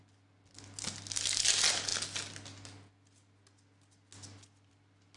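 Crinkling and tearing of a trading-card pack wrapper being opened, a burst lasting about two seconds, followed by a couple of soft taps as the cards are handled.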